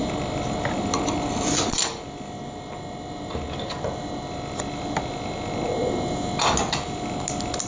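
Plastic LEGO bricks and plates clicking as they are handled and pressed together, with one sharp loud click about two seconds in and a quick run of smaller clicks near the end.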